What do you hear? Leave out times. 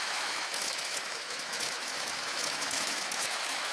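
Riding noise of a bicycle on a paved path: a steady hiss of tyres and moving air, with scattered clicks and rattles from the bike.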